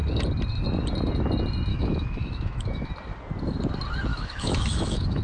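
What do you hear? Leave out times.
Wind buffeting a body-worn camera's microphone.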